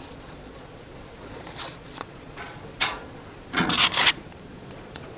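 Paper slips rustling and rubbing as they are handled, in short scrapes about one and a half and two and a half seconds in and a louder, longer rustle about three and a half seconds in.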